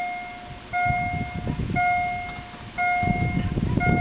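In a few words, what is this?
crossing bell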